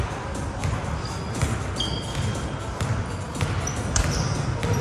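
Basketball game in a gym: the ball bouncing on the court in a string of sharp thuds, with short high squeaks of sneakers on the floor over a steady background of crowd voices.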